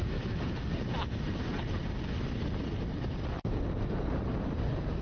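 Steady, loud wind rushing over the microphone of a phone carried in a moving vehicle, with the vehicle's running noise underneath; it cuts out for an instant about three and a half seconds in.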